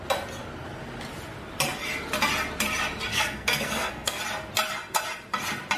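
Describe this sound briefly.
Metal ladle scraping and knocking against a frying pan, gathering up thick masala gravy.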